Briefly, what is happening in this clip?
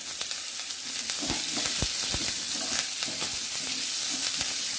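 Chopped onions, curry leaves and green chillies sizzling in hot oil in a small kadai, being sautéed for a sambar tempering.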